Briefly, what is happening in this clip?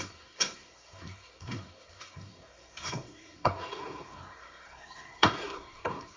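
Kitchen knife chopping green onion on a wooden cutting board.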